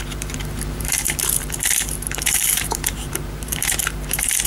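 Clockwork spring motor of a vintage Marx toy car being wound with its key: its ratchet rasps and clicks in about four short bursts, one for each turn of the key.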